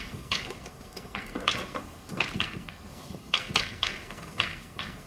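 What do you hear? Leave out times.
Chalk writing on a blackboard: a quick, irregular run of taps and short scratches as the letters go down.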